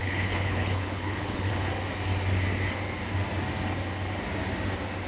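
Distant EU07 electric locomotive hauling a passenger train as it approaches along the line: a steady low hum over an even hiss.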